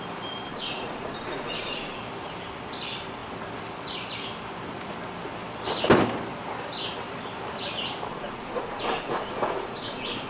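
Birds chirping in short calls about once a second, with one sharp knock about five and a half seconds in.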